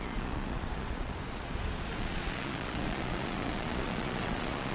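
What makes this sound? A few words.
ocean waves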